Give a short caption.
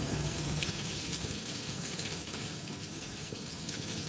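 Steady rain falling on a concrete balcony.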